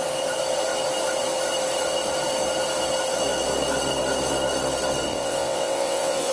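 Lathe insert turning a cast iron brake disc at 170 RPM, a steady ringing chatter tone over the cutting noise, with a deeper hum swelling in the middle. The chatter is leaving a very wavy surface finish, and the owner thinks the insert is losing its edge.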